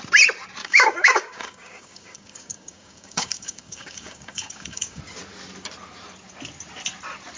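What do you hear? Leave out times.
A dog barking in short bursts at intervals, with quieter stretches between.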